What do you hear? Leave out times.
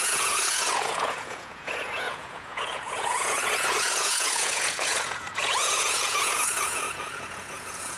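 FTX Vantage 1:10 buggy's 2950kv brushless electric motor whining, with its tyres spraying loose gravel as it drives around a pit. The sound rises and falls several times as it comes near and goes away.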